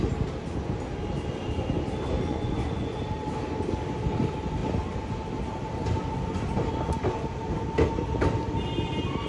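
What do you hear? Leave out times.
Indian Railways passenger train running slowly through a station, heard from the coach doorway: a steady rumble of wheels on rails with scattered clacks over rail joints.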